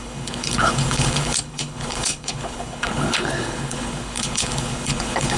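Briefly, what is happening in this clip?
Hard plastic pieces of a 3x3 speedcube clicking and snapping as loose edge and corner pieces are pressed back into the partly taken-apart cube.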